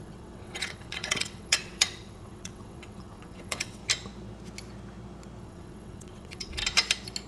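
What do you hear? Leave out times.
Torque wrench clicking as the cylinder head bolts of a Briggs and Stratton generator engine reach 220 inch-pounds.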